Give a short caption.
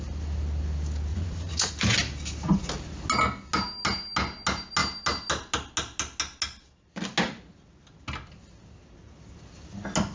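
Drill press running with its bit cutting into scrap steel held in a machine vise.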